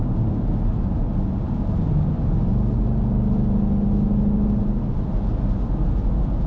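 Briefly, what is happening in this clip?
Cabin noise of a 2023 Dodge Durango R/T Plus cruising at highway speed on a wet road: a steady low hum from the 5.7 Hemi V8 under the rush of tyres on wet pavement.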